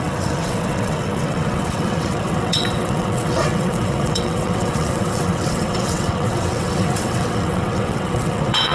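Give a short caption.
Butter sizzling in a hot nonstick frying pan as it is brushed across the surface with a silicone pastry brush, a steady frying hiss.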